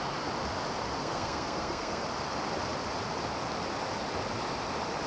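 Whitewater rapids of a mountain creek rushing steadily.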